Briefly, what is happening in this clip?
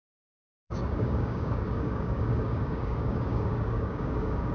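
Steady engine and road rumble inside the cabin of a moving Maruti Suzuki Ignis.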